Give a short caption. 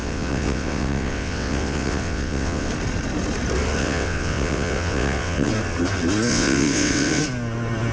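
Off-road racing engine running hard under load, its pitch rising and falling as it revs up and down.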